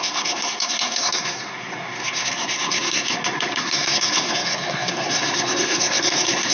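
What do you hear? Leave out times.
Hand filing.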